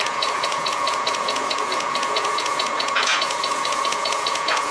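TIG welding arc running along a steel sheet seam: a steady buzz with a fast, even ticking, and a louder crackle a little past three seconds in.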